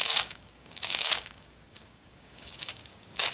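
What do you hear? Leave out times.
Crunchy, crumbly dried foam squeezed and broken apart between fingers.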